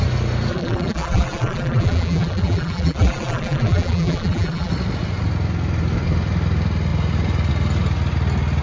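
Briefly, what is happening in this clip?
Wood-Mizer LX25 portable band sawmill running steadily.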